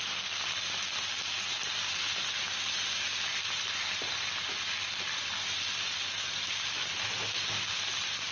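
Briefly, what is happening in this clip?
Shrimp frying in hot oil with onion and garlic in a wok, a steady sizzle.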